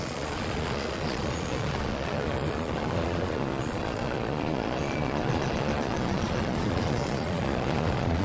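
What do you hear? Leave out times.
Double-stack intermodal freight cars rolling past at close range: a steady, loud rumble and rattle of steel wheels on the rails, with high-pitched wheel squeal coming and going.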